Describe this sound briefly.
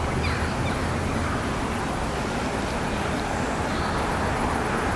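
Steady outdoor background rumble that slowly grows louder.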